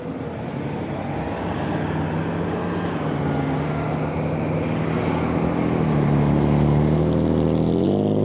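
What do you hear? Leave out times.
Road traffic passing a busy intersection.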